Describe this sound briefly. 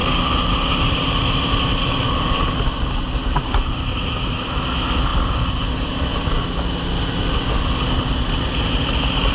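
Jet boat running at speed on a river, its engine and water jet making a steady loud rush with spray and water noise.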